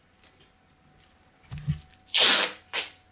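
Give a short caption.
Masking tape being pulled off the roll in long strips and torn, for tin-foil-and-tape patterning.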